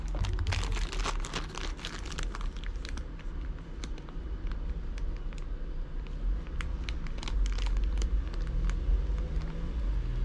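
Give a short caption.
A small clear plastic bag of black rotor bolts crinkling as it is handled.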